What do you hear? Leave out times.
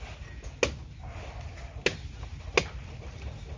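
A steel cleaver chopping into the husk of a green coconut.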